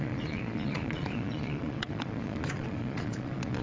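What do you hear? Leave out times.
Sharp metal clinks and taps of a screwdriver and bolt against the alternator and its mounting bracket as the alternator is worked into line with its bolt hole.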